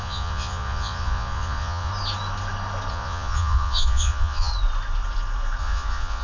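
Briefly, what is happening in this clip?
Anna's hummingbirds at a feeder, close to the microphone, giving many short, sharp high chip notes, some dropping in pitch, in an irregular scatter.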